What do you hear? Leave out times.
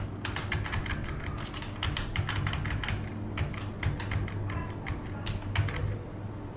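Computer keyboard keys clicking irregularly, many short keystrokes, over a steady low hum.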